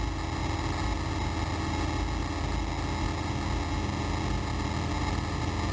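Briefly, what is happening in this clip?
Flight Design CTLS light aircraft's engine and propeller running steadily in flight, heard inside the cockpit as an even drone over rushing airflow.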